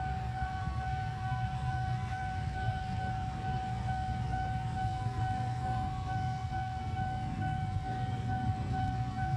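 Level-crossing warning alarm sounding a steady high tone while a KRL commuter electric train rolls in with a low rumble.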